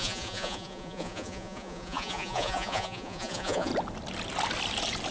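Chopped ginger and freshly added onion sizzling in hot cooking oil in a wok, a steady crackling hiss.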